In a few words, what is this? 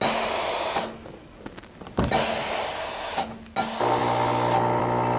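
steam iron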